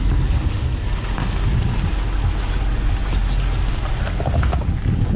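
Range Rover Sport driving slowly along a muddy, rocky dirt track, its engine and tyres giving a steady low rumble over gravel, heard close to the front wheel from outside the body, with wind buffeting the microphone.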